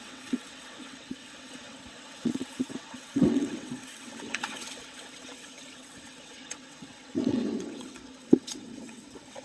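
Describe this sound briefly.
Underwater sound of a swimming pool, heard from a submerged camera.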